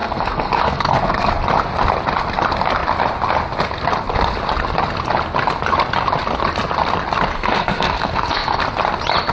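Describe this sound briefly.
Hoofbeats of a group of loose horses running along a wet tarmac street.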